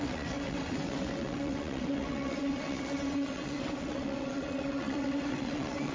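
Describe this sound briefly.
Loaded autorack freight cars rolling steadily past at close range: continuous wheel-and-rail rumble and clatter with a steady droning tone underneath, unbroken and even in level throughout.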